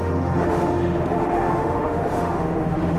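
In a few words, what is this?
helicopter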